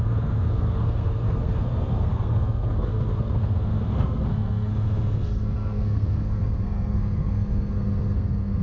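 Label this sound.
motorcycle engine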